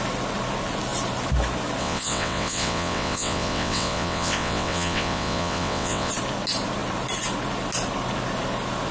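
A cooking utensil clinking and scraping against a stainless steel frying pan as a vegetable stir-fry is stirred, in about a dozen short, irregular strokes. A dull low knock comes near the start.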